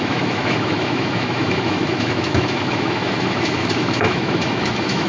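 Two sharp clicks about a second and a half apart, the second louder, from hands working the wires of a replacement transformer, over a steady background hum.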